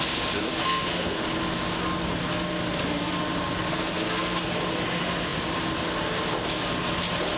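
Escalator running, heard while riding it up: a steady mechanical rumble with a constant hum, and a few light clicks near the end.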